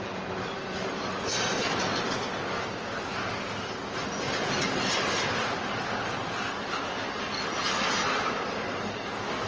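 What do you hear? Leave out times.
Double-stack intermodal container train rolling past.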